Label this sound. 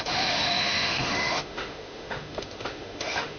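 electric screwdriver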